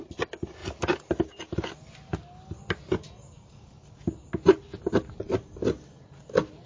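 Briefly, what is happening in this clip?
Steel wood chisel scraping and prying into plywood, with irregular sharp clicks and cracks as wood splinters away, while the section around the tail-light opening is squared out.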